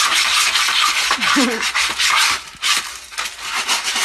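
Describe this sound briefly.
A cat digging in a plastic litter box.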